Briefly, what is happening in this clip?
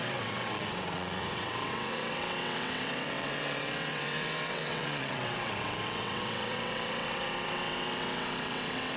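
Audi A4 B8 2.0 turbo-diesel inline-four engine running, its revs rising and falling several times.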